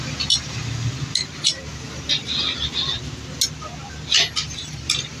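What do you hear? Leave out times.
Scattered light metallic clinks of a steel knife blade being handled against a steel anvil, about ten in all.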